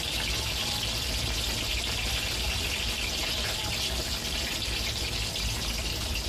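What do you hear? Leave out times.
Cassava sticks deep-frying in hot oil in a wok.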